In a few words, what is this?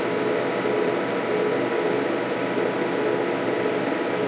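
metal lathe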